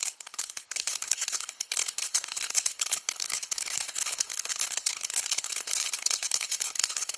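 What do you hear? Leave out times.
Ground firework fountain hissing steadily as it sprays sparks.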